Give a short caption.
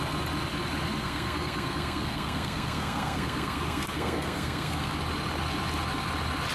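Pickup truck engine idling steadily.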